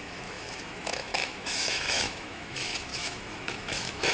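Scissors cutting through a sheet of paper along a straight line, in a series of short snips starting about a second in.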